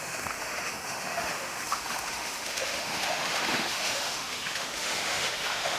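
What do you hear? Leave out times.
Water splashing and trickling as a herd of African elephants drink at a waterhole, trunks dipping and drawing water. The sound is a steady wash.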